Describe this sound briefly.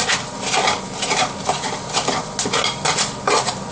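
A spatula scraping the inside of a frying pan in many short, quick strokes, with two brief pauses, as it clears away cabbage pancake that has stuck to the pan.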